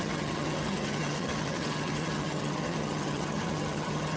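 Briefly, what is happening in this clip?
Detroit Diesel engine running steadily, powering a large circular sawmill blade that spins without cutting.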